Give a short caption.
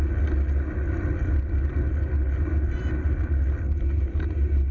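Steady, loud low rumble of road and traffic noise heard from a camera on a moving bicycle, with cars following close behind.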